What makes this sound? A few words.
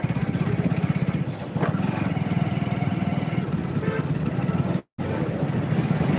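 motorcycle engine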